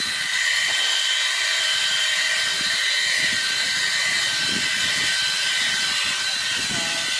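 Corded electric sheep shears running steadily with a high whine while cutting through a black sheep's fleece.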